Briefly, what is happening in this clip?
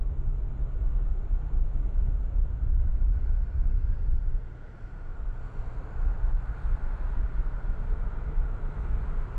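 Twin-engine jet airliner taking off, its engines at takeoff power.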